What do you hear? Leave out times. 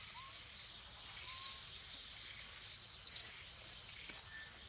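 A bird chirping repeatedly.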